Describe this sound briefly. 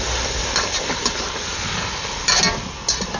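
Sopaipilla dough frying in hot oil in a metal pan, a steady sizzle. A few sharp clicks and scrapes come from the metal wire turning the dough against the pan.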